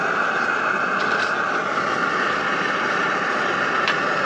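Spatula stirring and scraping rice in a frying pan, a few light scrapes and a sharper tap near the end, over a steady rushing hiss.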